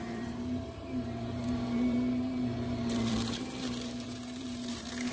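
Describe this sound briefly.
Shark Navigator XL upright vacuum cleaner running over carpet: a steady motor hum and rushing suction.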